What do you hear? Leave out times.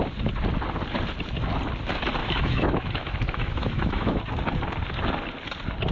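Mountain bike ridden fast down a rough trail: dense rumble and rattle of tyres and frame over the ground, full of small knocks, with wind buffeting the microphone.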